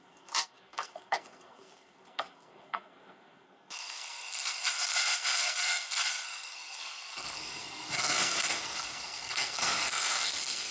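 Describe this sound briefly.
Chef's knife chopping broccoli florets on a wooden cutting board.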